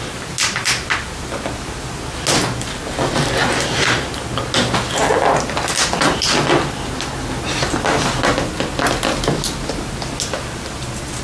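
A blade cutting packing tape on a cardboard mailer box and the cardboard being handled: irregular sharp taps and scrapes with rustling between them, the sharpest tap about two and a half seconds in.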